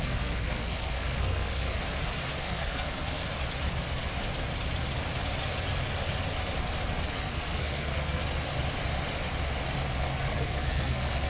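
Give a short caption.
A heavy vehicle's engine running steadily under a constant hiss.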